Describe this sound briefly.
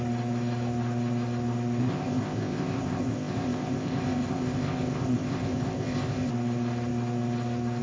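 Electric potter's wheel motor humming steadily as the wheel turns.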